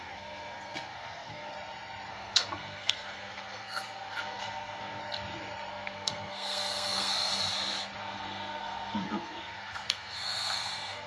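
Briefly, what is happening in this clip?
Eating sounds: chewing.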